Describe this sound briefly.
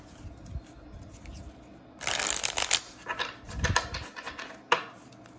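A deck of tarot cards being shuffled by hand.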